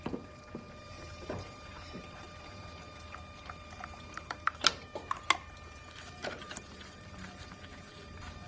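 Scattered light clicks and taps of a compression tester's hose and fittings being handled in the spark plug wells, moved from one cylinder to the next. The sharpest clicks come about four and a half seconds in, over a faint steady whine.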